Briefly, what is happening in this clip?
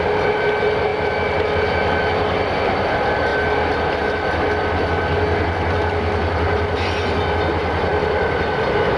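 Diesel freight locomotives running close by, green BN units and a BNSF Warbonnet GE Dash 9: a steady, loud engine drone with humming tones.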